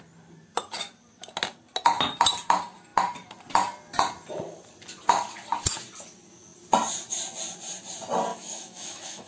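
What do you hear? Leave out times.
Small stainless steel tumblers clinking and knocking against each other and a plate as they are handled, in a quick, irregular run of sharp clinks.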